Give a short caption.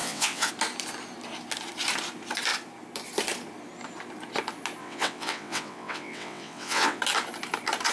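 Cardboard box and plastic packaging being handled: irregular clicks, taps and brief scraping rustles as the packaging is opened and sorted.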